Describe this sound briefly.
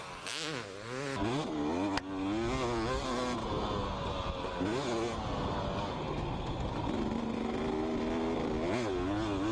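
2018 Husqvarna TC250's single-cylinder two-stroke engine being ridden hard, its pitch rising and falling repeatedly as the throttle is worked.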